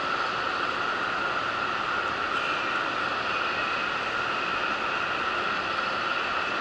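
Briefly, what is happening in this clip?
Steady railway station platform ambience: an even hiss with a constant high-pitched hum running under it, and no distinct events.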